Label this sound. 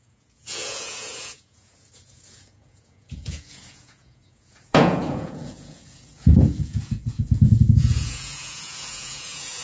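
spray can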